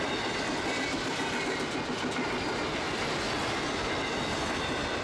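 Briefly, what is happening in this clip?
CSX intermodal freight train rolling steadily past at close range: railcar wheels clicking over the rail joints, with some steel wheel squeal.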